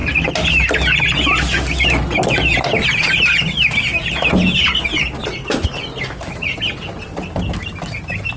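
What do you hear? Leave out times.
Young chicks peeping continuously, many short high calls overlapping one another.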